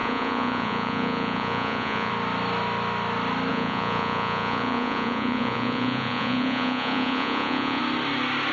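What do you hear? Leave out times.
GM Performance Parts CT525 crate engine, an LS-based V8, running at wide-open throttle against the load of an engine dyno during a power pull. Its note climbs slowly toward nearly 6,900 rpm.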